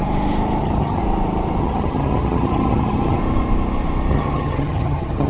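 Honda Pop 100 motorcycle's small single-cylinder engine running steadily at a constant pitch.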